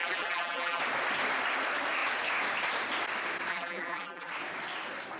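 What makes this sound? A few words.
applause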